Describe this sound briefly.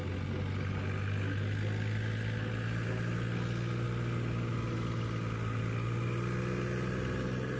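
John Deere tractor's diesel engine running steadily under heavy load as it hauls a loaded earth trolley uphill.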